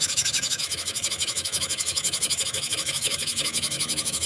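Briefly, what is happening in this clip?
Flat hand file rasping back and forth across the steel bevel of an axe head clamped in a vise, filing it down to bare metal.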